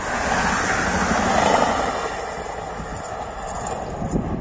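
Train running on the line, a broad rushing rumble that swells about a half to one and a half seconds in and then eases, with wind buffeting the microphone.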